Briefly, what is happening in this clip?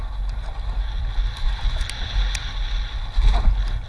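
Mountain bike riding heard from a helmet-mounted camera: wind rumble on the microphone and the tyres and frame rattling over snow and dirt, with several sharp knocks from bumps and landings.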